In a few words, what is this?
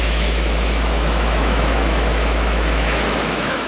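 waves, panting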